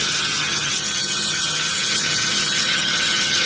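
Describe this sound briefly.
An FRT600 stone bridge saw cutting a stone slab with its diamond blade: a steady motor hum under the hiss of the cut.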